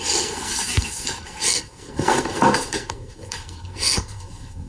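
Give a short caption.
A cardboard box being opened and a fabric bodysuit drawn out of it and unfolded: scraping and rustling of card and cloth, with a few sharper knocks.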